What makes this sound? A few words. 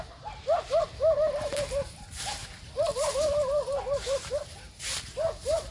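dog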